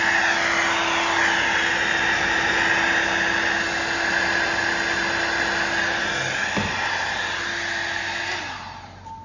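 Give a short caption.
Handheld hair dryer blowing steadily with a constant motor hum, pushing wet alcohol ink across the painting surface.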